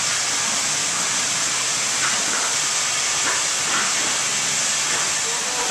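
Steady hiss of water being sprayed as a fine mist onto the ice of a sliding track.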